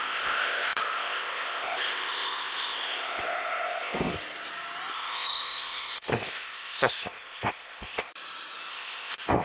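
Corvan K9 Pro cordless stick vacuum running: a steady whine and rush of air whose pitch drifts slightly up and down. In the second half there are several short knocks.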